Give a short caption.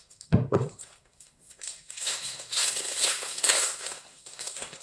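Foil trading-card pack wrapper crinkling as it is handled and cut open with scissors.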